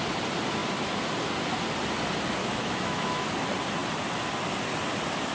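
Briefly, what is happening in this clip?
Water rushing through a sluice gate and churning white over its concrete baffle blocks: a loud, steady rush.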